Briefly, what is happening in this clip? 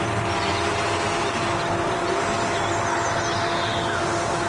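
Outdoor ambience: a steady distant rumble with a constant low hum, and small birds chirping now and then.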